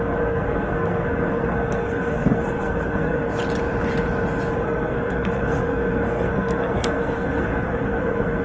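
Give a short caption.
A steady background hum with a few fixed tones, under scattered light clicks and taps as the small parts of a Glock 43 pistol and a metal cleaning rod with patches are handled during cleaning.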